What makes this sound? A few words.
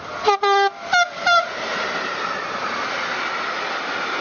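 freight train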